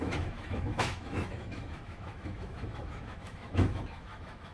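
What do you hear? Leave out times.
Narrow-gauge field-railway train on the move: the wagons clatter and knock irregularly on the track over a steady low drone from the small locomotive's engine.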